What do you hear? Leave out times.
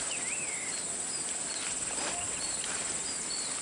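Steady high-pitched insect buzzing in a rural field, with a few short bird chirps.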